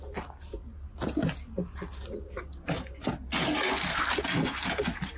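Handling sounds: scattered light knocks and clicks, a rustling crunch about three and a half seconds in, and a sharp click near the end.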